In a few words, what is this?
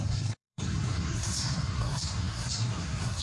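animal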